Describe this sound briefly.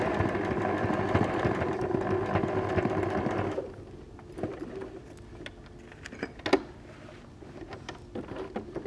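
Electric domestic sewing machine running a zigzag stitch in two runs.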